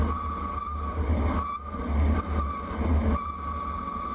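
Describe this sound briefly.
Loud wind roar and buffeting over a handlebar-mounted camera's microphone on a road bike descending paved road at speed.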